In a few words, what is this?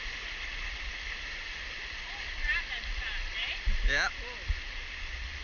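river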